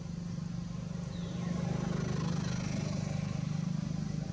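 A motor vehicle's engine running with a fast, even pulse, growing louder about two seconds in and easing off near the end.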